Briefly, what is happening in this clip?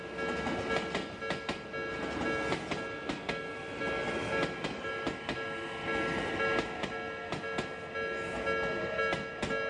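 Japanese level-crossing warning bell sounding steadily while Odakyu electric commuter trains pass at low speed, their wheels clacking over the rail joints.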